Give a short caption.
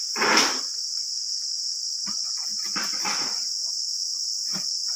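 A steady, high-pitched chorus of insects buzzing.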